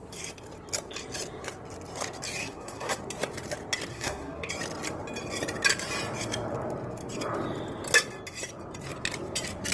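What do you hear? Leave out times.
Small metal hand tool scraping and clinking against concrete and grit inside a post hole as the hole is dug and cleaned out, with irregular sharp scrapes and clicks.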